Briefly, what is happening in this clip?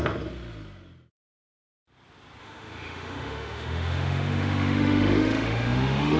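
Audi A5 2.0 TFSI turbocharged four-cylinder through an Armytrix valvetronic exhaust, revving.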